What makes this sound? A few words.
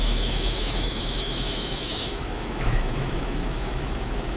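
tattoo machine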